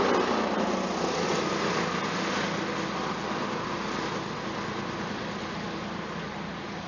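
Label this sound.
vehicle engine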